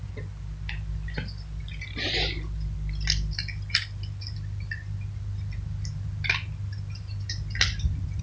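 Cats crunching dry kibble: faint, scattered crunches and clicks over a low steady hum, with a brief noisier patch about two seconds in.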